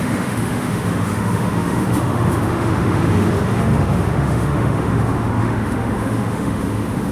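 Wind on the phone's microphone: a steady low rumble.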